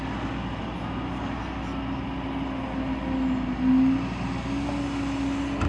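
Liebherr A 920 wheeled excavator's diesel engine and hydraulics running steadily under work. Its hum swells and grows louder midway, then settles back.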